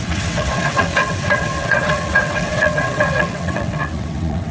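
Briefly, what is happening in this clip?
White wine sizzling in hot garlic oil in a stainless steel skillet.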